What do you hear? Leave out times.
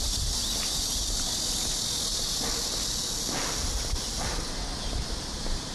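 A steady, high chorus of cicadas buzzing in the roadside and park trees.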